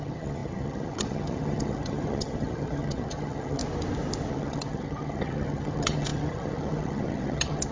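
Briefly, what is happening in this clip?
A string of light, irregular clicks from the number wheels of a brass three-wheel combination padlock, turned one detent at a time while the shackle is held under tension. This is the feel-for-feedback method of cracking the code, checking each wheel for the one that binds.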